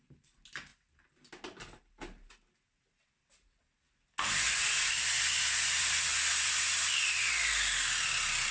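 A few handling clicks and knocks, then the MacAllister MMIS210C compound mitre saw's motor switches on abruptly about three and a half seconds in and runs really loud and steady with the blade spinning free, no cut. Near the end it begins to wind down.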